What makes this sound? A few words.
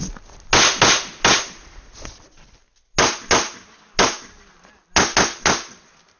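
pistol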